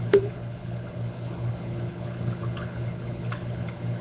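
Water pouring from a glass jug over ice cubes into drinking glasses, with a sharp clink about a third of a second in.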